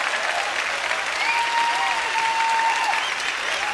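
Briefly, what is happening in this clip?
A large concert audience applauding.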